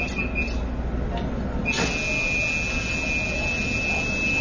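LRT Line 1 light-rail train with a steady low rumble. A steady high-pitched tone with a hiss above it comes in suddenly about two seconds in and holds.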